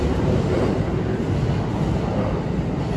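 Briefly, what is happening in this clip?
Kintetsu 3200-series electric train moving along the platform.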